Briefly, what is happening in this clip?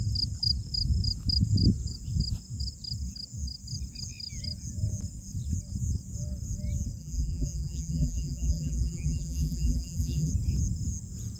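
Insects singing in a steady, high-pitched chorus at dawn.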